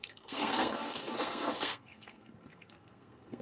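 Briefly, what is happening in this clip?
A person eating noodles and braised beef.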